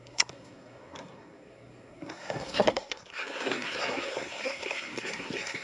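A hooked fish splashing at the water's surface as it is reeled in to the boat, starting a little past halfway, with a short voice just before. Earlier there is a faint steady hum and a single sharp click a little under half a second in.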